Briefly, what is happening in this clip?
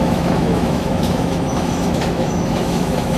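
Steady running noise of an X10 electric commuter train heard inside the carriage: a low rumble with a constant hum.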